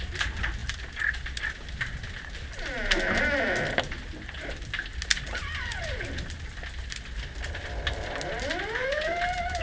Kissamos, Crete, underwater at the abandoned ship
hydrophone in the waters right at the abandoned ship